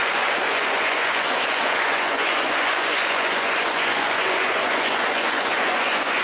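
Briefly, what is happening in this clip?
Audience applauding.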